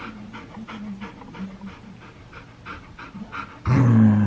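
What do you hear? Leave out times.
Dog panting in quick, even breaths close to the microphone.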